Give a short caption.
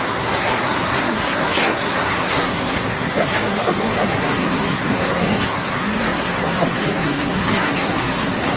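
Indistinct voices of people talking nearby, no clear words, over a steady hissing background noise.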